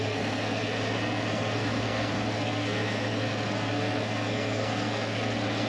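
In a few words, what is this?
motor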